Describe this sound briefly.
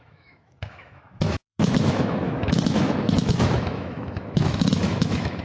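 Aerial fireworks shells bursting overhead.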